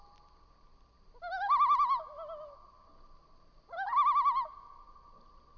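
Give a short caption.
Common loon calling.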